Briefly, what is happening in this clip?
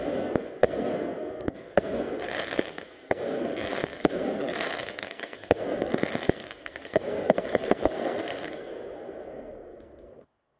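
Pyromax Alfa 25-shot, 20 mm fireworks cake firing.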